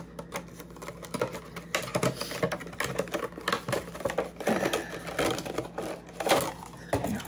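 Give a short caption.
Irregular clicks, taps and crinkles of a plastic makeup-sponge case and its packaging being handled and opened.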